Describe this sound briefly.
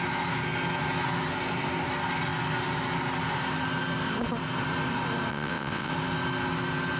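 Bee vacuum running steadily, its hose drawing honey bees off the inside of a hollow column.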